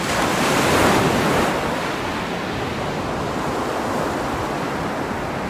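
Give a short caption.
Ocean surf breaking and washing up a sandy beach.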